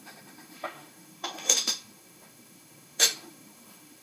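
Teaware being handled on a bamboo tea tray: a steel kettle set down, a tea strainer placed on a glass pitcher and a clay teapot taken up. This gives a few light clinks and knocks, a quick cluster about one and a half seconds in and one sharp clink about three seconds in.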